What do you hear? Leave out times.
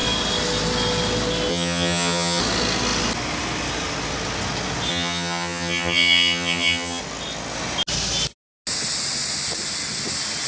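Skid steer loader with a rotary sweeper attachment running.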